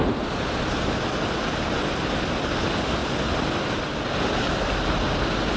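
Steady rush of river water pouring over a low step in the river bed (a Sohlschwelle, a small grade-15 rapid), with a brief louder rustle right at the start.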